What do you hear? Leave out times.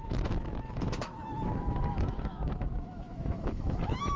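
Riders screaming and whooping on a steel hyper roller coaster, over wind rushing on the microphone and the train's rumble on the track.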